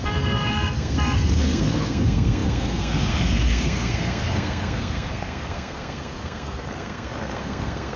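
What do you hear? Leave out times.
Heavy rain pattering on an umbrella.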